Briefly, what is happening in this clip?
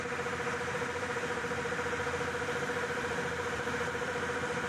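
Yanmar YH850 combine harvester running steadily while its unloading auger discharges rice grain through the boom.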